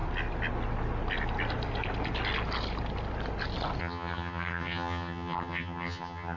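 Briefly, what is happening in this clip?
Flock of mallard ducks quacking on the water, with many short calls scattered throughout.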